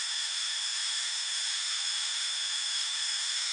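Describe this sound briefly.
Home-built turbojet engine with afterburner running steadily: a loud, high-pitched whine of several tones over a hiss, with no low rumble.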